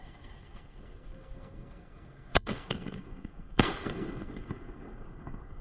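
6-inch aerial firework shell going off: two sharp booms about a second apart, each trailing off in a rumbling tail.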